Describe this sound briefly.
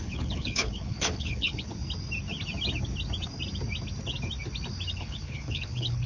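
Crickets chirping steadily throughout.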